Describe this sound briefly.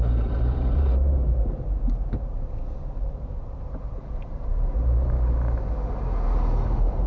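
Road and engine rumble inside a moving car's cabin, swelling and easing as the car's pace changes in traffic.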